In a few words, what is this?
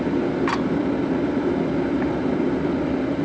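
hum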